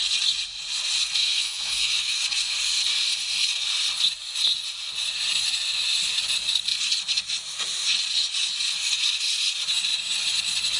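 Compressed-air blow gun blowing down the top of the engine: one loud, steady hiss of air that cuts off sharply near the end.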